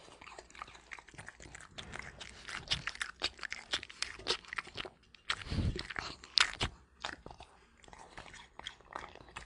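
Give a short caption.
French Bulldog chewing apple: a run of irregular wet crunches and bites.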